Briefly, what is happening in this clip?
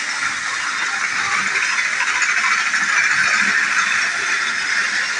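Battery-powered toy train running around a plastic track.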